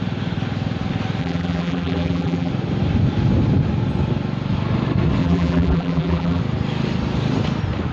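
Motorcycle engine running while riding along a street, its pitch shifting a little with the throttle, over steady wind and road noise.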